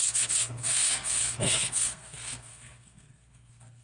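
Palms rubbing over a sticky self-adhesive vinyl silk-screen stencil, dulling its tack with a light coat of lint: a run of brushing strokes that fades out about two and a half seconds in.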